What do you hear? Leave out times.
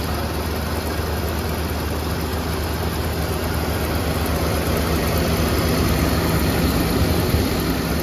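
Rolls-Royce Silver Shadow V8 cold-started.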